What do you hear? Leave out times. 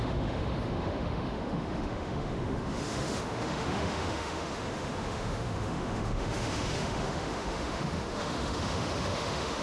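Sea waves washing against a rocky shore, with wind on the microphone.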